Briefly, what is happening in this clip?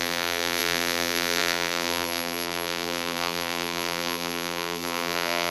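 Steady road traffic noise from a queue of waiting lorries and vans with their engines running.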